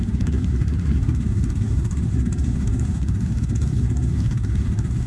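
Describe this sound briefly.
Motorized outrigger boat's engine running steadily at cruising speed, heard from on board.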